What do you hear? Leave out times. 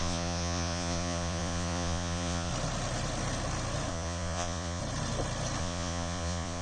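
Deutz-Fahr Agromaxx 4050E tractor engine running steadily under load while it drives a round straw baler, the baler's rollers and chains adding a continuous mechanical clatter over the engine hum.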